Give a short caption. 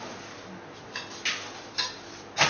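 Ice being scooped and dropped into a tumbler glass to chill it: about ten separate sharp clinks and rattles of ice against glass and metal, spread unevenly.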